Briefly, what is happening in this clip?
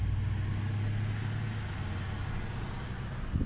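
Car driving, its engine and road noise heard from inside the cabin.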